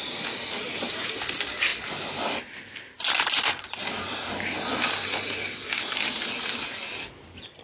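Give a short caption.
Aerosol spray-paint can spraying an extra coat over factory paint on a motorcycle panel.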